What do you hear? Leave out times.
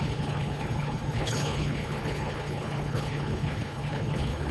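Styrofoam factory machinery running with a steady hum.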